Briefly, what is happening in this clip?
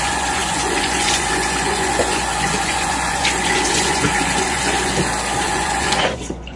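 Bathroom sink faucet running steadily into the basin during face washing.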